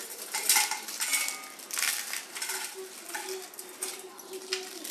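Dry, crisped chapatis being crumbled by hand into a stainless steel bowl: irregular crackling and crunching, with the broken pieces rattling against the steel. The crackles are densest in the first couple of seconds and thin out after.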